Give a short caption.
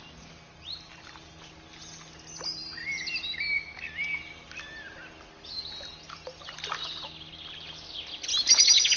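Songbirds singing in short chirping phrases.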